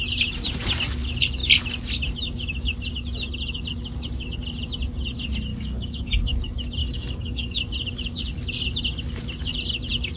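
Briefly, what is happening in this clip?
A brood of baby chicks peeping constantly, many short high chirps overlapping.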